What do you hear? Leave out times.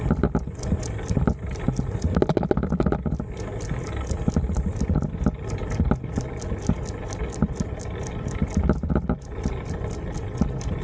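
Bicycle rolling along asphalt, heard as a steady low rumble of tyres and wind on the camera microphone, with a fast, even run of small ticks over it.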